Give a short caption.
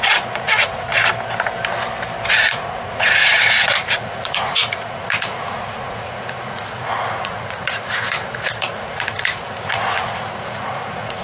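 Camera extension tubes being handled and twisted apart by hand: a series of sharp clicks and knocks from the tube mounts.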